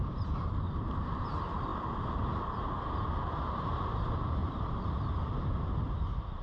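Wind buffeting the microphone over waves washing onto the beach, with a steady mid-pitched whine over the rumble.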